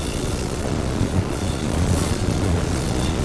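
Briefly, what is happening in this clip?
Class M8 (Indian-built WDM-3) diesel locomotive running along the line, heard from its cab: a steady low engine drone under the rush of wheels on the rails and wind.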